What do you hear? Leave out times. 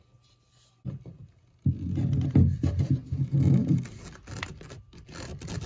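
Handling sounds of plumbing PVC pipe: scattered light clicks and taps from a solvent can and its dauber.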